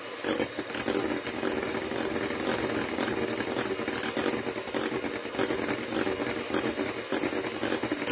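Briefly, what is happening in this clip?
Electric hand mixer running steadily at its lowest speed, its beaters rattling through a bowl of eggs and sugar.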